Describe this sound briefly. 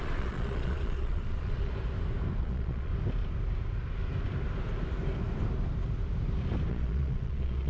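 Street traffic heard from a moving motorcycle: a steady engine hum over a heavy low rumble.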